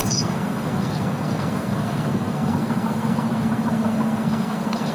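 A low, steady rumble with a steady hum that comes in about halfway through, and a few faint high chirps.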